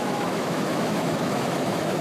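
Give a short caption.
Ocean surf breaking and washing up a sandy beach.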